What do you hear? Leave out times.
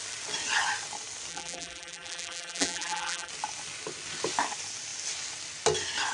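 Taro stolons sizzling in hot oil in a pan as they are stirred with the spice powders, a steady frying hiss broken by irregular scraping strokes against the pan.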